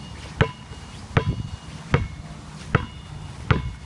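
Basketball being dribbled on asphalt: five sharp bounces, evenly spaced about three-quarters of a second apart, some with a short ring.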